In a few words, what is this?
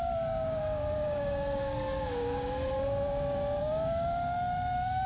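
drone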